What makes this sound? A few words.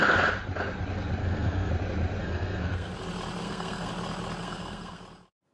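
diesel engine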